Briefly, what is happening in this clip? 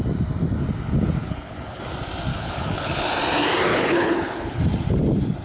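7000-watt electric bike passing close by while climbing.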